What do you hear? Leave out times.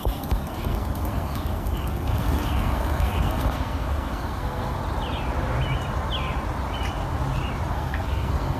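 Small birds chirping, with many short calls repeating throughout, over a steady background of light rain.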